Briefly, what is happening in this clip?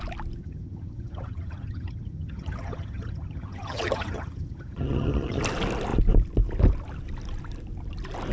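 Small sea waves lapping and sloshing at the shoreline right by the microphone.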